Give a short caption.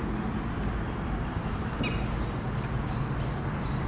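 Wading birds giving short, high, downward-slurred calls in scattered clusters over a steady low background noise.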